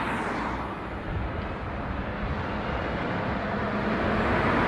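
Road traffic at a roundabout: a car drives past close by, then a Volvo articulated-truck tractor unit comes round toward the listener, its diesel engine running under the tyre and road noise, which grows louder near the end.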